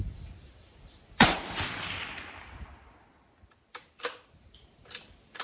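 A single shot from a Rossi RB22M .22 WMR rifle firing a Hornady 30-grain V-MAX round: one sharp crack with a long echoing tail that fades over more than a second. A couple of seconds later come about six short, sharp clicks.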